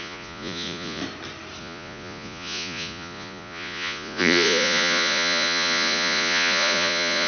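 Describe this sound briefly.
Vacuum cleaner sucking sawdust out of a carved wooden panel.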